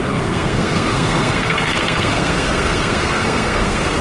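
Dark horror ambience: a steady low rumbling noise bed, with a brief fast rattle of clicks, an animal-like chatter, about two seconds in.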